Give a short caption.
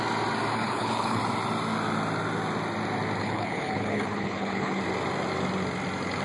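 Massey-Harris 44 tractor engine running steadily at low speed, not under load, with small shifts in pitch as the throttle changes.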